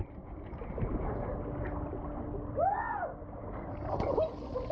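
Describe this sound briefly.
Pool water splashing and sloshing around a waterproof action camera held at the surface, with swimmers' voices calling out indistinctly.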